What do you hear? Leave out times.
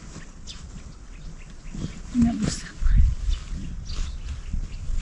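Cloth rustling and crackling as a blanket is lifted and handled.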